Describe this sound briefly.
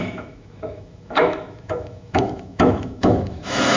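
About half a dozen irregular metal clicks and knocks as the quick-change tool post and its tool holder are handled on a Tormach 15L Slant-PRO CNC lathe.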